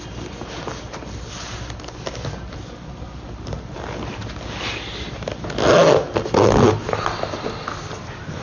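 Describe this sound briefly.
Metal zipper on a sheepskin leather biker jacket being run by hand.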